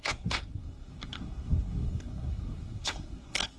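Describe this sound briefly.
Deer rattling: hard tines clacked and ground together to mimic two bucks sparring, the call meant to draw in a buck.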